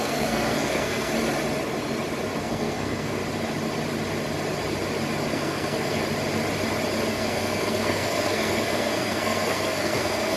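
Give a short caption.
Steady aircraft cabin noise in flight: a rush of air with the drone of the engines and several steady hums.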